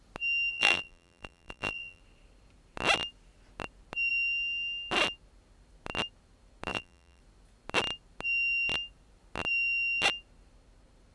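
Sharp clicks and transients alternating with a high, steady tonal squeak. The squeak is sometimes brief and sometimes held for about a second, in around a dozen irregular events that stop shortly before the end.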